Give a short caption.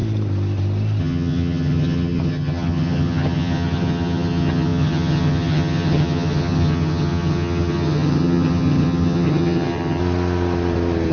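Polaris RZR 800 side-by-side's twin-cylinder engine being driven on snow, revving up and down in repeated swells.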